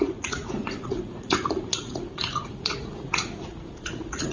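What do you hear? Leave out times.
Pani puri being chewed close to the microphone: crisp puri shells crunching and mouth-chewing sounds, a long run of short sharp crunches throughout.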